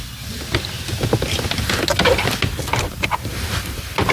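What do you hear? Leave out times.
Hands working a wiring lead through loosened plastic centre-console trim.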